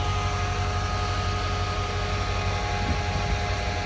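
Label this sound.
engine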